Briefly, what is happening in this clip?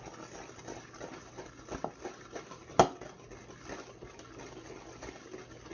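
Spoon stirring a soapy mixture of soap, water and sugar in a bowl, scraping and clicking against the bowl.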